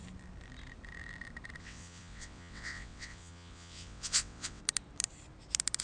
Srem, Andrew's house - plastic stopcock for a garden hose